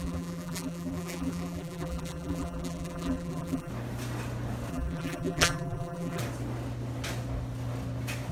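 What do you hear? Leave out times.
Front-load clothes dryer starting.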